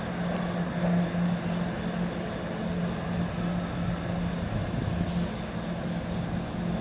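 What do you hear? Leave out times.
SEPTA Kawasaki subway-surface streetcar running slowly through the tunnel over curved track, with a steady low hum, a few sharp clicks as the wheels cross rail joints and switches, and faint wheel squeal.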